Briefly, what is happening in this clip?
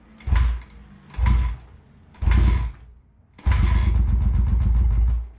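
Dirt bike engine being started.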